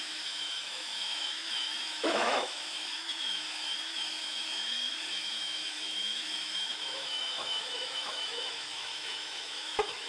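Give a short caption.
A power drill spinning a scrub brush over foamed car carpet, its motor whining steadily.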